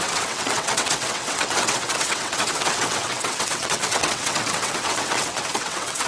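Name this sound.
ambient noise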